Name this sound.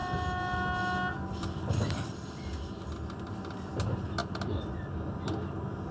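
train horn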